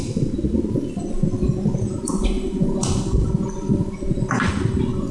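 Four sharp clicks spread over a few seconds, over a low, uneven background rumble.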